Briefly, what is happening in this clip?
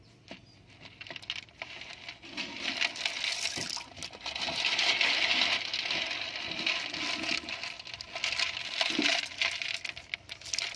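Water sloshing and splashing in bouts as hands stir and scoop a basin of small river clams, with the shells clicking and clinking against each other.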